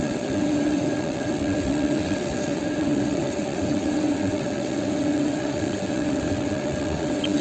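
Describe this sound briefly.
Steady hum of a distant machine.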